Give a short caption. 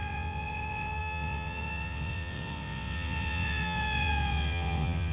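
RC flying-wing plane's motor and propeller whining in flight.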